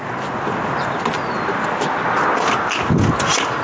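Birds calling over a steady background hiss, with a low call about three seconds in and a few light clicks.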